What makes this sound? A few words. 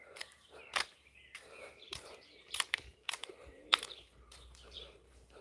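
footsteps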